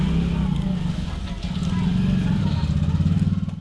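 A small engine or motor running steadily: a loud, low, rapidly pulsing hum that cuts off suddenly near the end.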